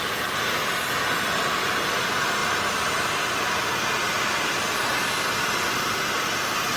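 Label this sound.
hiss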